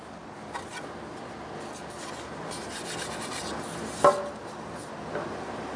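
Pine boards of a window extension jamb handled and rubbed together as the pieces are fitted, with one sharp wooden knock about four seconds in as the top piece is set onto the side boards.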